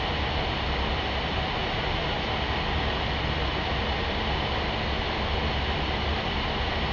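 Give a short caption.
Steady in-flight cockpit noise on an Airbus A320 flight deck.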